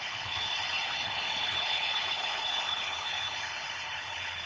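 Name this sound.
model train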